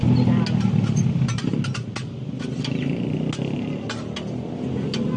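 Metal scraper and utensils clicking and clinking against a flat-top steel griddle, a rapid scatter of sharp taps, over a steady low rumble.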